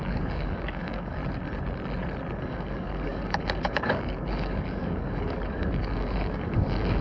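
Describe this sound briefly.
Wind rushing over the microphone on a moving bicycle, mixed with street traffic noise.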